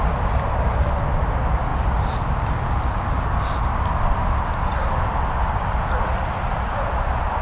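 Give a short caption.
Two Staffordshire bull terriers breathing and snuffling close to the microphone as they move about, over a steady low rumble of wind on the microphone.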